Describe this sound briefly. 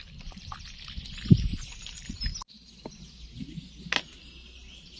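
Small birds chirping and singing in the background.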